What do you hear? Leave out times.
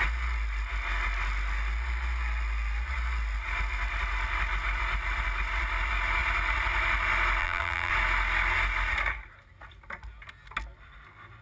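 BMW S1000RR inline-four engine idling steadily, heard up close from a camera mounted on the bike.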